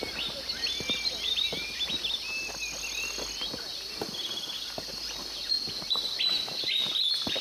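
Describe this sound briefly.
Early-morning chorus of small birds chirping and calling over a steady high hiss.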